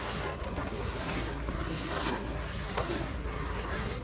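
Feet wading and splashing through shallow river water, irregular small splashes, with wind rumbling on the microphone.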